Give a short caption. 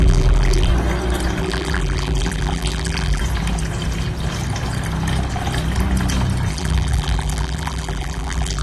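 Water pouring from a clear plastic tube into a plastic basin of water: a steady running splash.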